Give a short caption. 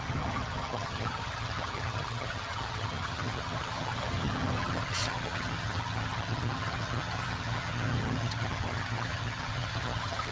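Shallow mountain-stream riffle running steadily over rocks, with a steady low hum underneath.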